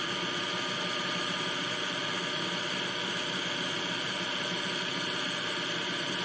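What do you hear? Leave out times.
Home-built CNC lathe running steadily, its spindle and motor giving a whine of several steady tones over a mechanical hum.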